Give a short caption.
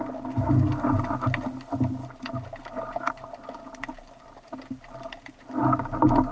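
Sea water sloshing and splashing around a waterproof action camera at the surface, with knocks from handling the speargun and the catch.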